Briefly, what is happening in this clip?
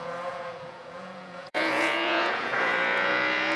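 Rally car engines revving hard, the pitch rising and falling with the throttle and gear changes as cars pass.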